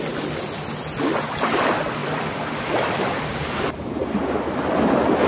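Small waves washing onto a shingle beach, a steady hiss that cuts off abruptly about four seconds in, then swells again to a peak near the end.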